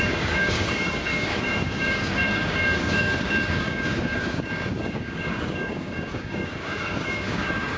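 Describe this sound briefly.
Freight train of ore hopper cars rolling past, a steady loud rumble and clatter of wheels on the rails, with a steady high-pitched tone chord held throughout.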